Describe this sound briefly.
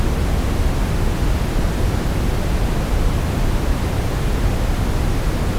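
Steady brown noise: an even, deep rushing hiss, strongest in the low end and thinning toward the highs, unchanging throughout.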